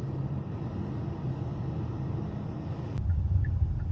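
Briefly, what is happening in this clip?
Steady low rumble of road and engine noise heard from inside a moving car.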